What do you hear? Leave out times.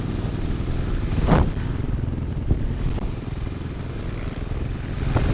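Off-road motorcycle engines running close by, a low steady rumble.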